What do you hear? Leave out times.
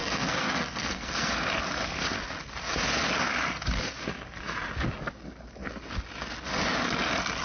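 Soap-soaked sponge squeezed over and over under a gloved hand in thick suds.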